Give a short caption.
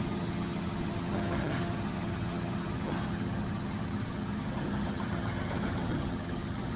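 Bobcat S450 skid-steer loader's diesel engine running steadily.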